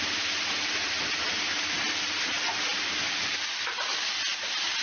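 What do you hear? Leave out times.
Diced chicken pieces sizzling steadily in a frying pan over a gas burner.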